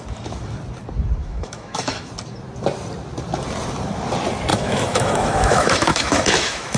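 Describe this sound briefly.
Skateboard wheels rolling and rumbling on concrete, broken by clusters of sharp clacks as the board strikes the ground and the concrete pad during nose manual attempts.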